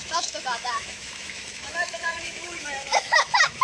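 Young voices talking over a steady hiss, rising to loud excited shouts about three seconds in.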